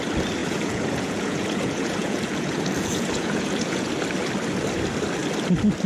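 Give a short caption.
Shallow rocky moorland stream flowing fast over boulders: a steady rush and babble of water.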